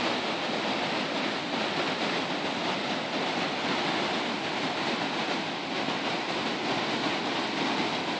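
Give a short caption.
River in spate pouring over a low weir and churning into whitewater below it, swollen after heavy rain.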